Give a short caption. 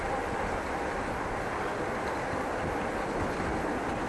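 Steady rolling noise of a bicycle ride: tyre rumble on the road and wind on the action camera's microphone, with a faint steady hum.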